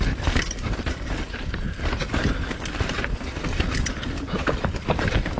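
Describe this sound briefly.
Mountain bike descending a rough downhill trail: tyres and bike clattering over the ground with many sharp knocks, over a steady low rumble.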